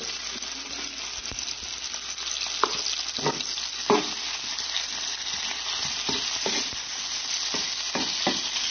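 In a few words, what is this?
frying food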